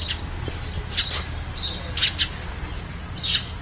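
Small birds chirping: short, high chirps repeating irregularly over a low background rumble.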